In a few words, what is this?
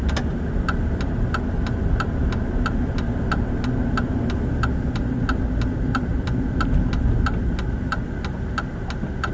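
turn signal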